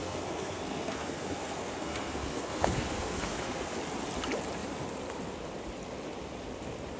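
Hooked kokanee salmon thrashing and splashing at the surface of a flowing river, over the steady rush of the current. The splashes come now and then, the sharpest about two and a half seconds in.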